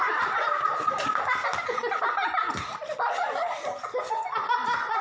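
Several children laughing and giggling excitedly, high-pitched and continuous.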